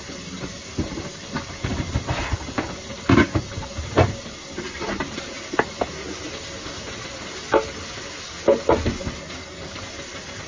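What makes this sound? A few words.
kitchen sink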